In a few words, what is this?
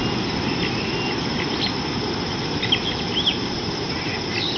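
bird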